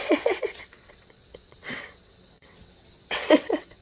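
A person laughing in two short bursts of quick breathy pulses, one just after the start and one about three and a half seconds in, with a softer breath between them.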